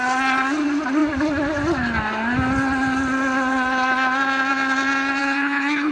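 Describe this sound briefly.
Venom Hydro radio-controlled speedboat running at speed, its motor a steady whine whose pitch dips and recovers several times with the throttle.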